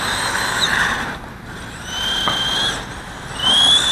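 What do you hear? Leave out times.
Brushed electric motor and gearing of a 1/18-scale four-wheel-drive RC short course truck whining in three bursts as the throttle is applied, each whine high-pitched and rising a little before dropping away.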